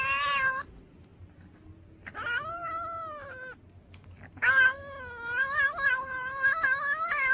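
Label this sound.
cat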